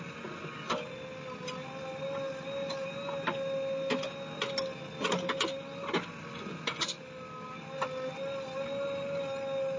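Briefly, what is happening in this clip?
JCB 3DX backhoe loader's diesel engine and hydraulics running with a steady whine as the backhoe arm digs and lifts soil.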